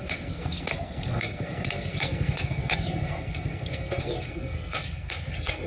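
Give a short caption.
Farrier's hand tools striking an iron horseshoe and hoof.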